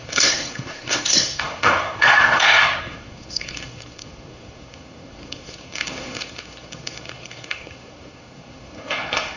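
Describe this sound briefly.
Hands handling plastic slime packaging.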